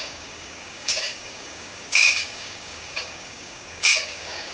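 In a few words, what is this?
hand slap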